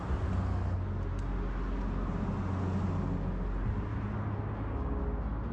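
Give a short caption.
Cars driving past on an asphalt road.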